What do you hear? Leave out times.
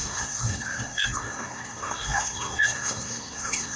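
Ospreys calling in a run of short, high-pitched chirps and whistles over a steady high hiss, heard through the nest camera's garbled audio.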